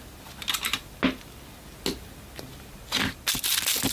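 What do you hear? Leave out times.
Thick, fluffy slime being pressed and squished by fingers, giving irregular sharp pops and crackles as trapped air breaks out, with a denser run of crackling late on.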